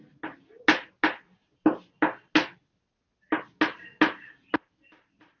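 Chalk writing on a chalkboard: a quick, uneven series of sharp taps, about a dozen, with a brief pause a little past halfway and fainter taps near the end.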